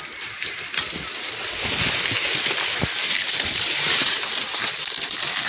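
Dry corn leaves rustling and crackling as someone pushes through the cornstalks, getting louder about one and a half seconds in, with scattered sharp crackles. A single sharp click comes about half a second in.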